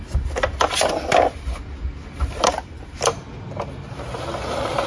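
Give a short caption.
Hard plastic toy vehicles being handled and knocked about in a cardboard box: a long, irregular string of clicks, taps and clatters.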